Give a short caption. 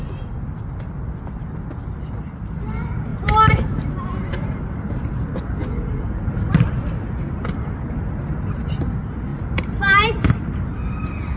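A rubber ball thumping against a brick wall and bouncing on asphalt.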